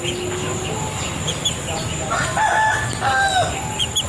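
A rooster crowing faintly once, a drawn-out call in a few stepped parts, about halfway through, with a sharp click during it and a few faint high bird chirps.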